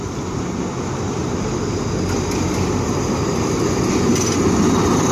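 Orange State Railway of Thailand diesel locomotive, number 4113, approaching and passing close by at the head of a passenger train. Its engine rumble grows steadily louder and peaks about four and a half seconds in.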